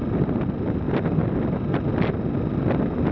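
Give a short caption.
Single-cylinder 5 hp Briggs & Stratton lawnmower engine driving a motorized bicycle, running steadily under way, with a rush of wind on the microphone.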